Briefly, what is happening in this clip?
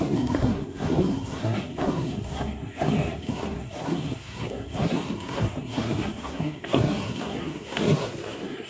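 Hand-milking a cow: squirts of milk from the teats hit the milk already in a plastic bucket, one after another in a steady rhythm.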